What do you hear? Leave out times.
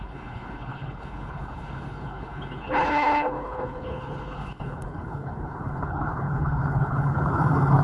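WDP-4D diesel locomotive (EMD design) approaching at high speed.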